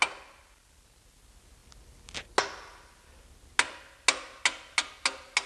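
A run of sharp metal clicks from a hand tool working the bolt through the pinion support tube and torque-arm bracket, about three a second. There is a pause of about a second and a half, then the clicks start again, closer together.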